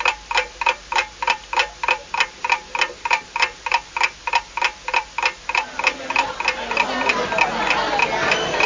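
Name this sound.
ticking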